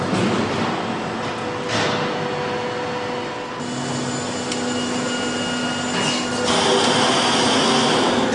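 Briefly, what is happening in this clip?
Factory machinery at a carbon-fibre moulding press running with a steady hum and lighter hissing, with two brief swishes.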